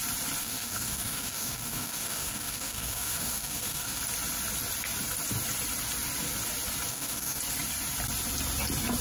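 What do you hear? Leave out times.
Zucchini fritters shallow-frying in hot oil in a pan: a steady, fairly quiet sizzle with a few faint crackles.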